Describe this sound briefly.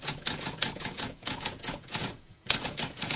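Typewriter typing.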